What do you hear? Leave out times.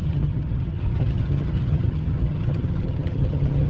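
Car driving in heavy rain, heard from inside the cabin: steady road and rain noise from wet tyres.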